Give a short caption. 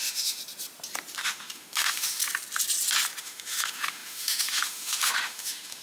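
Paper rustling and crinkling in short, irregular strokes as hands sort and shuffle strips of printed paper stamp ephemera.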